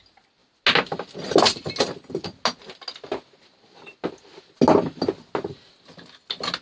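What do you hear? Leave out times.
Stones clinking and knocking against each other in an irregular series of sharp hits as they are handled and set in place.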